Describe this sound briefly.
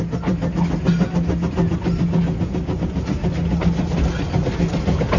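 Narrow-gauge steam locomotive running slowly with its coaches, with soft, evenly repeated beats over a steady low hum.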